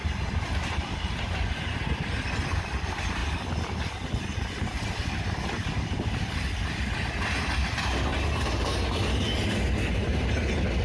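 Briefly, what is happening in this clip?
Freight train rolling past.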